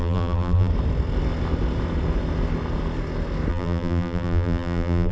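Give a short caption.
Motorcycle cruising steadily at low town speed, its engine running at an even pitch under heavy wind rumble on the bike-mounted microphone, with tyres on a wet road.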